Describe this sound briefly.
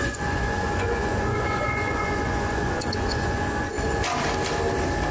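Metal lathe running: a steady motor and gearbox hum with a high, even whine.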